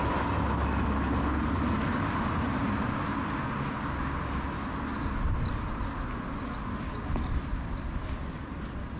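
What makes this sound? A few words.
vehicle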